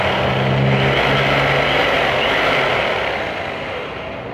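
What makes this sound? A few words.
rotary hammer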